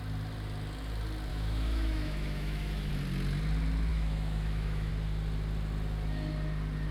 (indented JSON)
{
  "title": "cologne, antwerpenerstr, ferngest.gabelstabler",
  "date": "2008-06-26 17:51:00",
  "description": "ferngesteuerter gabelstabler auf strasse abladend, mittags\nsoundmap nrw - social ambiences - sound in public spaces - in & outdoor nearfield recordings",
  "latitude": "50.94",
  "longitude": "6.94",
  "altitude": "58",
  "timezone": "Europe/Berlin"
}